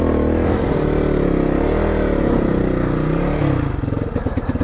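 Hero Xpulse 200's single-cylinder engine running at low speed, its revs rising and falling unsteadily, then settling into a slow, even low-rev putter near the end. The engine is down on power, struggling for oxygen at high altitude.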